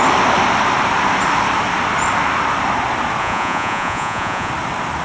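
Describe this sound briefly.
A vehicle passing on a nearby road.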